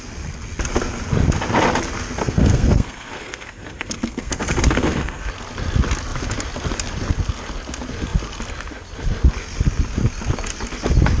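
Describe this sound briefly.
Mountain bike descending a dirt woodland trail: knobbly tyres rolling over dirt and roots, with the bike rattling and knocking over bumps and low rumbles throughout.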